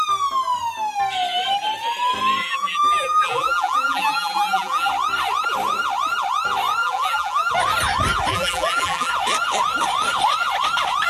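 Fake police siren played from a loudspeaker. It gives a slow rising-and-falling wail, then about 3.3 s in switches to a fast yelp of about three sweeps a second, and cuts off suddenly near the end.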